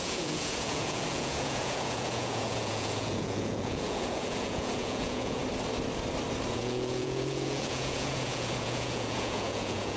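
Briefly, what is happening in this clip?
Yamaha XSR900's inline three-cylinder engine pulling hard in third gear.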